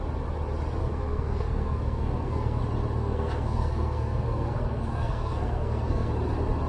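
Diesel engine of a small canal cargo boat running steadily, a low chugging hum.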